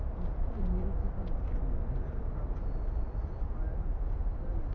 kyu shiba-rikyu gardens, tokyo - birds